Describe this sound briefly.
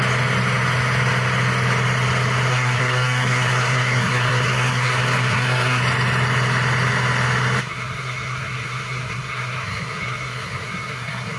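Claas Dominator 58 combine harvester's diesel engine running steadily as the machine works, a constant low hum.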